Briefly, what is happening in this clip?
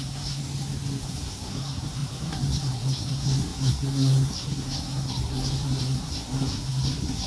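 Outdoor ambience.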